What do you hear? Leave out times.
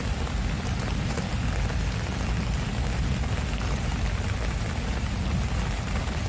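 Steady rain falling on garden foliage, with a low rumble underneath.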